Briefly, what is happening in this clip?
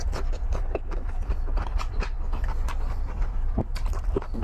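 Close-miked chewing of a bite of fresh cucumber, a stream of wet crunches and mouth clicks, with crackles as crispy pata skin is pulled apart by hand. A steady low hum runs underneath.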